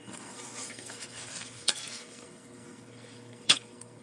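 Metal spoon and dinner plate: a faint soft scraping of food for about two seconds, then two light clinks of cutlery on the plate near the end.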